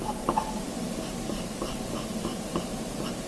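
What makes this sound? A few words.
pencil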